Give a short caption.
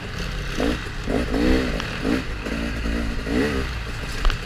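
Dirt bike engine revving up and down again and again while ridden over rough trail, with the bike rattling.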